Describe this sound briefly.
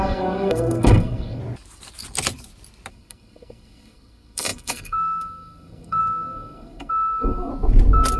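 Hyundai Santa Fe sounds.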